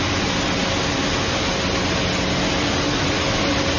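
Steady machine hum with a hiss, running evenly with no distinct strikes or clicks, cut off suddenly near the end.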